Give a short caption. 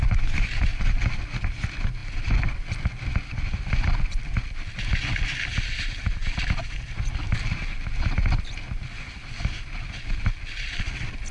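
Wind buffeting a chest-mounted GoPro's microphone as a mountain bike rides down a snowy trail, with the bike rattling and knocking over bumps.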